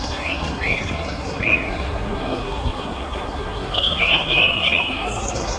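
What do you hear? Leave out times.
Ducks quacking over a steady noisy background.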